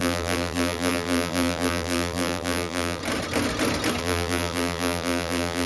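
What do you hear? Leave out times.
Landis L outsole stitching machine sewing a new rubber lug sole onto a boot, running at a fast, even stitching rhythm.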